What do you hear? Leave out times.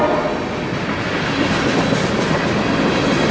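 Freight train diesel locomotive sounding repeated long horn blasts as it approaches and passes a grade crossing.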